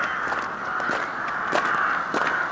Lithuania, Utena, walk on the frozen lake with crows
city crows making their nests